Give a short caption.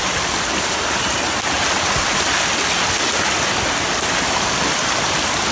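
Small mountain stream running steadily over a rocky bed and a fallen log.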